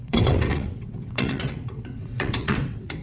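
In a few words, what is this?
hand saw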